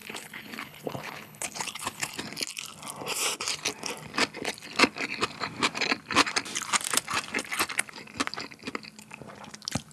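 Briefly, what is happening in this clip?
Close-miked chewing and crunching of crisp-fried pork intestines (dorae-chang), an irregular run of crackly crunches.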